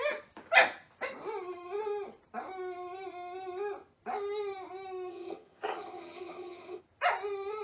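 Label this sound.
dog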